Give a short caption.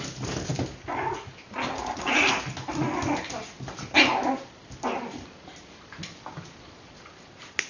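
Chihuahua puppies vocalising in short, irregular sounds as they play with each other.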